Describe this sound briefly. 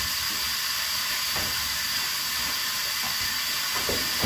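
Chayote squash with onions and garlic cooking under a lid in a frying pan over lowered heat, giving a steady soft sizzling hiss.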